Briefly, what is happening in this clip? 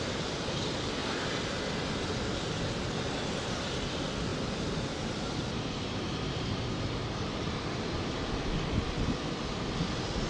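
Steady, even noise of a jet aircraft engine running at an airfield, with no change in pitch or level.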